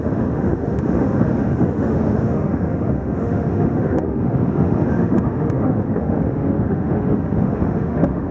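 Steady rush of wind on the microphone of a camera riding along in a bicycle lane, mixed with the noise of slow car traffic alongside.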